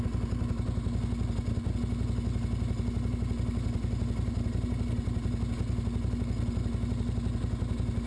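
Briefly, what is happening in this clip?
Motorcycle engine running steadily at cruising speed, loud and close to the microphone.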